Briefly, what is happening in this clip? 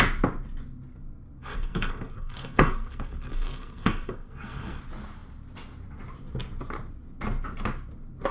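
Hockey-card packs and a metal card tin being handled and opened: foil wrappers crinkling and tearing, with scattered sharp clicks and taps as the tin and card stacks are handled.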